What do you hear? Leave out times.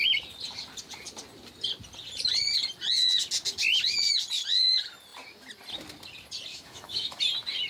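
A mixed aviary flock of budgerigars, cockatiels and doves chirping and calling in clusters of short high calls, with low cooing and wing flutters underneath.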